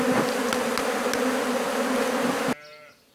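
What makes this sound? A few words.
honeybees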